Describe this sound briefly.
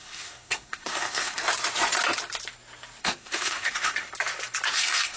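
Action figure box being torn open by hand.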